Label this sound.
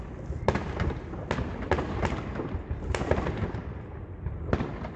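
fireworks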